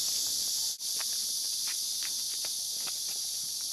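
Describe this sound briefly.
Insects droning.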